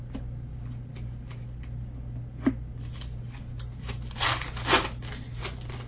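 Foil Panini football card pack crinkling and being torn open by hand, loudest about four seconds in, after scattered light clicks of cards being handled.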